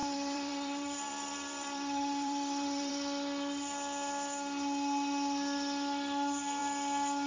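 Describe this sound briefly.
CNC router spindle running at high speed with a steady whine.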